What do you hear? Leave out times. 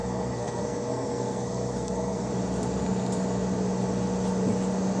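Bombardier CRJ-700's twin GE CF34 turbofans heard from inside the cabin, running at a low steady hum.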